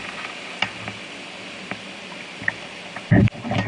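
Shallow river water running over a stony riffle around a poled canoe, with a few sharp clicks as the setting pole meets the rocky bottom, and a heavy thump a little over three seconds in.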